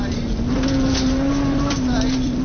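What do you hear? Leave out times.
Rally car engine heard from inside the cabin, revving hard and rising and falling in pitch with gear changes and lifts.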